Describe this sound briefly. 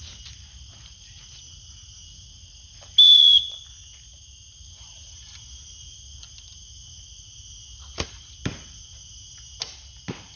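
Horsebows being shot at 20 metres.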